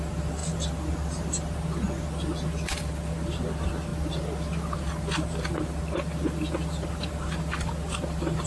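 Boiled corn on the cob being handled and eaten at a table: faint small clicks and taps over a low steady hum, with one sharp click about two and a half seconds in and a few more taps a little later.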